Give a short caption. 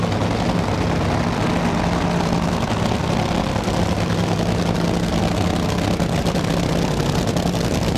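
Supercharged nitro-burning V8 engines of two Funny Cars running very loud at close range through staging and a side-by-side launch.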